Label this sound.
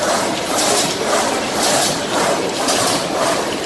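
straw machine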